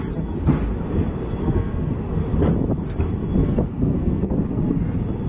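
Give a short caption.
Passenger train running through a station, heard at an open coach door: a steady rumble of wheels on rails with irregular clattering and knocking from the wheels and coach.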